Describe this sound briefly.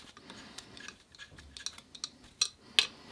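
Adjustable spanner clicking and clinking against the metal needle end of a Graco Cleanshot shut-off valve as it is tightened.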